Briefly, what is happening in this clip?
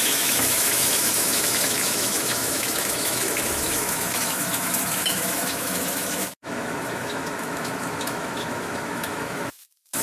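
Whole fish frying in hot oil in a wok, a steady sizzle with scattered spatula clicks and scrapes.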